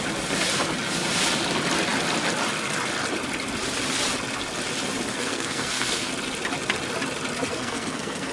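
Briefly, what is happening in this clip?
Garden hose running steadily, its stream of water splashing into a plastic kiddie pool. A few brief rustles come now and then over it.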